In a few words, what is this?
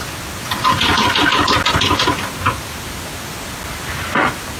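clicking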